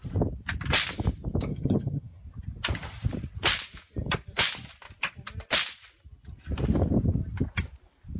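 Suppressed AR-15-style rifles fired single shots at an irregular pace, sharp cracks each followed by a short ring.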